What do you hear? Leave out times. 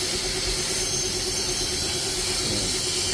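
Gas cutting torch burning steadily with a hissing flame as it cuts into a motorcycle's steel muffler can, with a steady hum underneath.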